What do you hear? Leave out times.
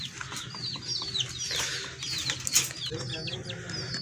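A roomful of small cage birds chirping constantly.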